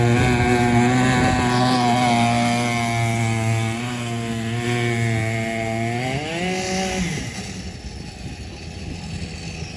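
Stihl 088 120cc two-stroke chainsaw engine driving a mini longtail boat, running steadily at high revs, then rising in pitch about six seconds in and cutting off a second later. After it stops, the rush of the flowing creek remains.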